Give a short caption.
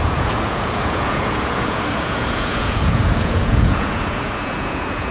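Wind buffeting the microphone in gusts over a steady outdoor background rumble.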